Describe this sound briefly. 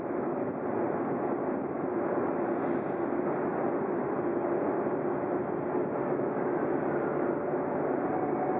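TTC Hawker-Siddeley H4 subway train rolling along the track through an underground station and slowing.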